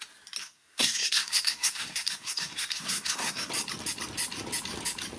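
A screwdriver turning out the screws that hold a transformer to a cash register's sheet-metal chassis: a rapid run of scraping clicks starting about half a second in and lasting about four seconds.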